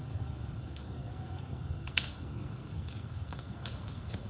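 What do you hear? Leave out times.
Machete chopping brush: about ten sharp chops at uneven intervals, two much louder than the rest.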